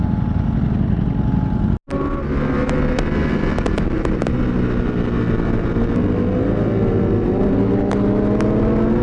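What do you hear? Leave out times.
Superbike engines heard from onboard a motorcycle.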